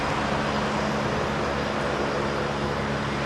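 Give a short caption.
Agusta twin-engine helicopter running on its helipad with the main rotor turning, readying for take-off: a steady engine and rotor noise with several held low tones.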